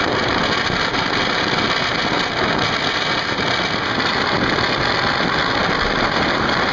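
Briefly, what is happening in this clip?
Dense, continuous crackle of many firecrackers and fireworks going off at once, with an occasional sharper bang.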